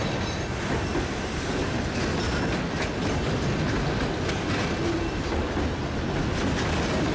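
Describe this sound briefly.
Freight train of enclosed autorack cars rolling past close by: a steady rumble of steel wheels on rail with the clickety-clack of the wheels over the track.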